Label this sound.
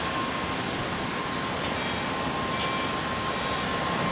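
jet engine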